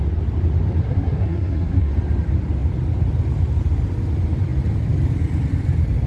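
Steady traffic noise on a busy city road, with cars and motorcycles passing and a constant low rumble.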